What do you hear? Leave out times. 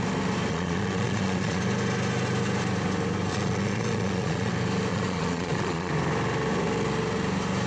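Predator stump grinder's petrol engine running at full throttle while its cutter wheel grinds into a large sequoia stump.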